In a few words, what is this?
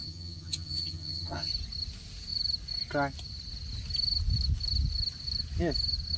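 cricket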